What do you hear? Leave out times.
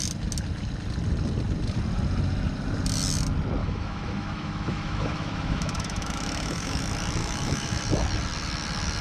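Honda outboard motor running steadily at trolling speed while a fishing reel's clicker ratchets as line pays out behind the boat: two short spells.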